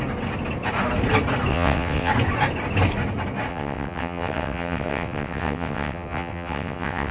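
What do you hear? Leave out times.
Intercity bus under way, heard from inside the cabin: a steady engine hum and road noise with frequent rattles and clicks from the interior.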